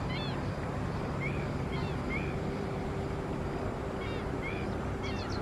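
Birds giving short chirps, one or two every second, over a steady low hum and a background hiss; a quick run of four ticks comes near the end.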